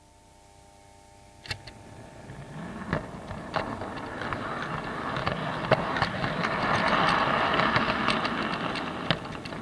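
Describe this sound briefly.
Model train running along the track: a steady rolling rumble of wheels on rail, with irregular clicks as the wheels cross rail joints and points.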